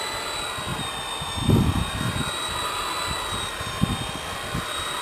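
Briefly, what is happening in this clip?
Electric polisher running steadily with a high whine that wavers slightly in pitch, its foam pad buffing polish onto a boat hull.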